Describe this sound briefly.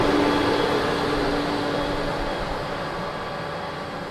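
Versatile 210 Nemesis tractor's diesel engine running as the tractor drives away, its steady hum slowly fading.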